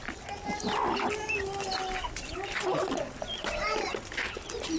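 Chickens clucking, many short calls overlapping.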